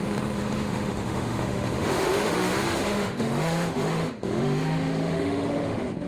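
Chevrolet El Camino drag car's engine held at steady high revs, then about two seconds in it launches and pulls hard through the gears, its pitch rising and dropping back at each shift. The rear wheels spin for lack of grip on the launch.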